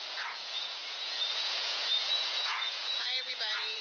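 Ocean surf washing in a steady, loud hiss. Two brief vocal sounds cut through it, and a voice begins near the end.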